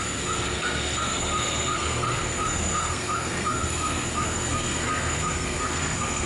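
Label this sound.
animal call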